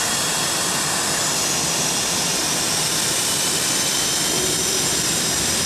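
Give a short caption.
F/A-18 Hornet jets taxiing close by, their General Electric F404 turbofan engines running at taxi power: a steady, loud rush with several high-pitched whines that drift slowly in pitch as the jets roll past.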